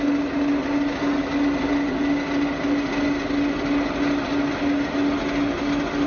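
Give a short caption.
An electric motor running with a loud, steady hum at one pitch, over a constant rushing noise.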